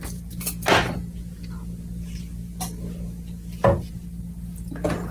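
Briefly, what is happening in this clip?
Kitchen items being handled: a few sharp clicks and knocks.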